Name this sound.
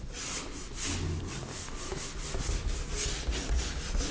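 board writing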